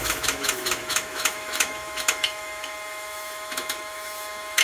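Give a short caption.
Wood lathe spinning down with a freshly rounded mahogany blank.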